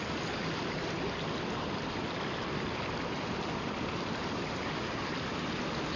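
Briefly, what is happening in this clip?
Small mountain headwater stream running fast over rocks, a steady close rush of water.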